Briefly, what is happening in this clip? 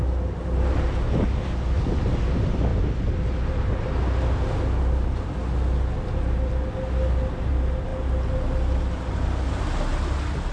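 Motor boat underway at sea: a steady low engine rumble and hum under wind buffeting the microphone and water rushing past the hull.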